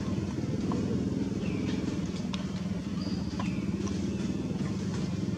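A motor running steadily, a constant low hum that does not change, with a few short, high, falling chirps over it.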